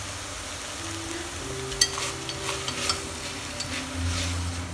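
Beef and enoki mushrooms sizzling in a stainless steel pot as chopsticks stir them. From about two seconds in, the chopsticks click sharply against the pot several times.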